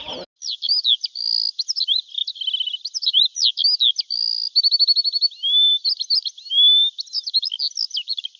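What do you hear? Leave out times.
A flock of chickens, hens and roosters together, clucking busily.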